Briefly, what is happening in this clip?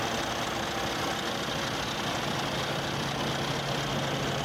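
Scania R400 hook-lift truck's diesel engine idling steadily.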